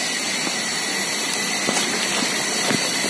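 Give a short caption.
Steady high-pitched hiss and drone of forest insects, with a few short crunches of footsteps on dry leaves and twigs.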